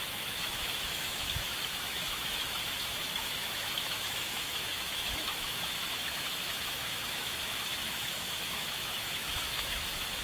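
Steady, even rushing outdoor background noise, with a faint knock about one and a half seconds in and another near the middle.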